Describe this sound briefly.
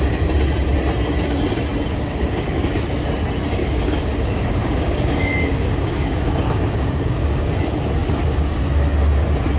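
Freight train rolling past at close range, a string of tank cars giving way to autorack cars: a steady, loud rumble of steel wheels on the rails.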